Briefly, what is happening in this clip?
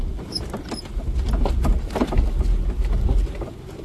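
Jeep Wrangler driving slowly over a rough dirt trail: a low engine rumble under frequent rattles, clinks and knocks as the vehicle bumps over ruts and stones.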